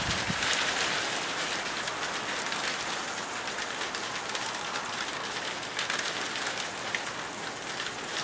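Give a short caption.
Steady rain falling during a spring storm, an even hiss that holds throughout.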